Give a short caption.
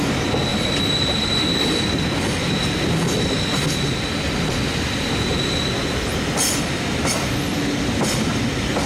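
A passenger train's coaches rolling over the rails, heard loud and close. Wheels clatter over joints and pointwork.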